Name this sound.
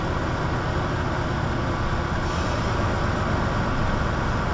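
bus engine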